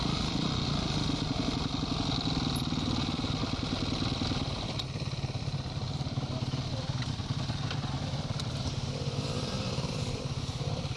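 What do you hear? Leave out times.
Off-road motorcycle engine under way.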